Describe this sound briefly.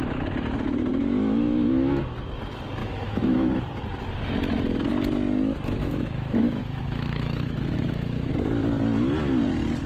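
Dirt bike engine revving up and down as it is ridden along a trail, its note rising and falling over and over as the throttle is opened and closed.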